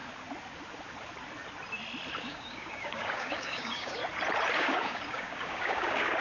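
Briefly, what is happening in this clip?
A hooked trout splashing at the surface of a shallow creek as it is played in and grabbed by hand, over the steady running of the water.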